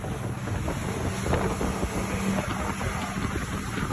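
Crab boat's engine running steadily under way, a low even hum, with wind buffeting the microphone and water rushing past.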